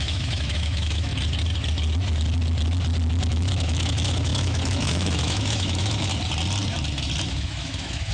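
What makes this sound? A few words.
truck exhaust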